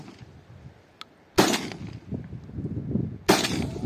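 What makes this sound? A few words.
shotgun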